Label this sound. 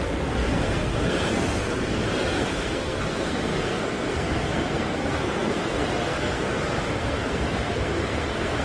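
ocean waves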